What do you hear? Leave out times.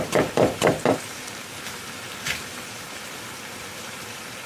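Knife chopping on a wooden cutting board.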